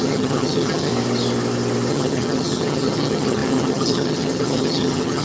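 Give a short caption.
Aquarium filter running: a steady electric hum under trickling, bubbling water, with scattered faint high ticks.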